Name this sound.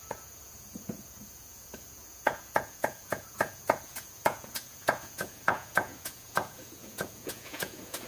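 tool strikes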